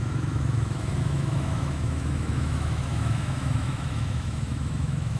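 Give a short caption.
A steady low engine rumble, like a motor vehicle running, with no sudden sounds.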